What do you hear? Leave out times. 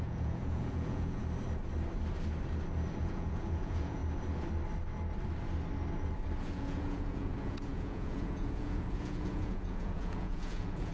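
Cummins ISL-G natural-gas engine and ZF EcoLife six-speed automatic of a Nova Bus LFS, heard from inside the passenger cabin while the bus is moving. The engine note holds steady.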